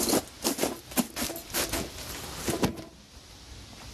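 A large cardboard shipping box being tipped up and opened, with irregular rustles, scrapes and knocks of cardboard and plastic wrapping that die down about three seconds in.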